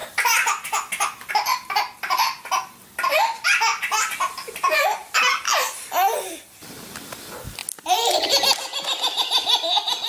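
A baby laughing hard in repeated belly laughs. Then, after a low thump, another baby laughs in quick, even bursts of about three or four a second.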